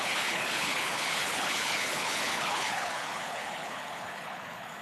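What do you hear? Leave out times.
A Great Western Railway Intercity Express Train running through the station without stopping.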